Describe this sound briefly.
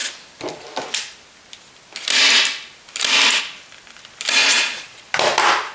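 Staple gun driving staples through upholstery fabric into a plywood seat base, firing about a dozen sharp shots at irregular intervals, some in quick pairs.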